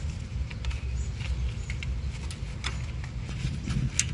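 Gloved hands handling a car's wiring plug and harness, making light scratching and scattered clicks, with a sharper click near the end, over a low rumble.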